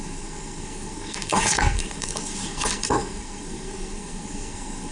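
Paper flash cards being handled and swapped, a few short rustles and slaps about one and a half seconds in and again about three seconds in.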